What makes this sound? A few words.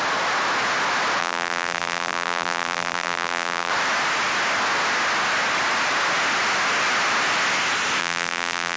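RC plane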